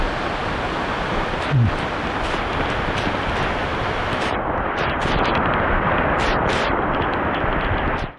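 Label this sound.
thunderstorm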